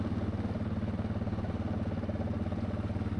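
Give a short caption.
ATV engine running under way.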